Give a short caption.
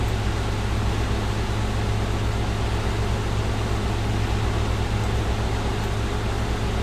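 Steady background hum and hiss with a strong low drone that does not change: machine-like room noise of the kind a fan or air conditioner makes.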